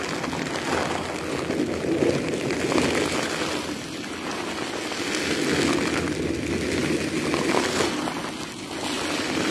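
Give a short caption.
Close-miked ASMR squishing and handling of a squid held at the microphone.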